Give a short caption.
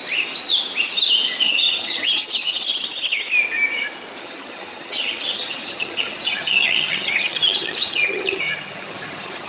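A flock of jungle babblers calling.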